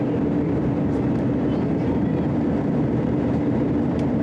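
Steady jet engine and rushing-air noise inside an Airbus A320-family airliner's cabin, the engines at climb power just after takeoff, with a constant low hum.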